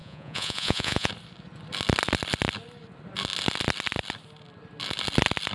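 Stick welding arc crackling and spitting as the electrode runs a fillet weld on steel plate. The crackle comes in louder surges full of sharp pops about every second and a half, with a softer hiss between them.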